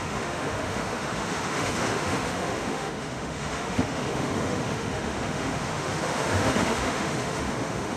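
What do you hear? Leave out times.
Small sea waves breaking and washing over a low rocky shore.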